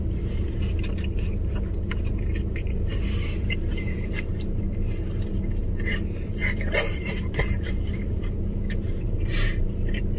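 A man chewing a mouthful of brisket taco: scattered soft clicks and smacks of the mouth, over a steady low hum in a car's cabin.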